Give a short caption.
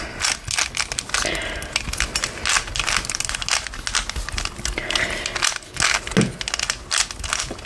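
Stickerless Dayan GuHong 3x3 speed cube being scrambled by hand: rapid, irregular plastic clicks and clacks as its layers are turned.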